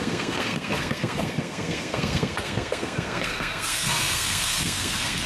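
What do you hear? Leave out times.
Steam locomotive running past with its passenger train.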